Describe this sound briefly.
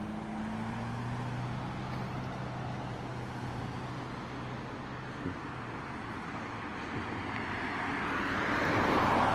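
Road traffic: a steady hum of traffic.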